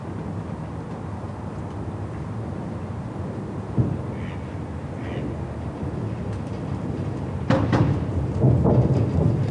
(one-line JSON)
{"title": "The pedestrian bridge beside the River Kennet, Reading, UK - bikes, walkers and bottle-bank", "date": "2017-04-04 18:07:00", "description": "A few moments after the earlier sounds recorded here, you can hear someone dropping their bottles off at the bottle bank.", "latitude": "51.45", "longitude": "-0.96", "altitude": "39", "timezone": "Europe/London"}